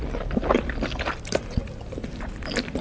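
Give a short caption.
Close-miked wet chewing and biting of spicy chicken dumplings dressed in chili oil: irregular smacking, squelching mouth sounds.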